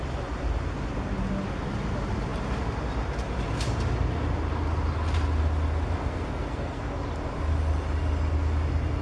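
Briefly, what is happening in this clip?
Vintage tram and its open-sided trailer car rolling past on street rails: a steady low rumble.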